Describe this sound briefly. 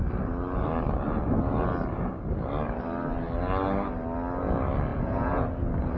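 Radio-controlled model airplane engine and propeller flying overhead, its pitch repeatedly rising and falling as the plane manoeuvres and passes back and forth.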